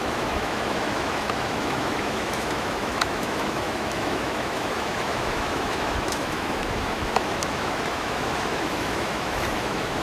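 Steady, even outdoor background hiss, with a few faint clicks about three and seven seconds in.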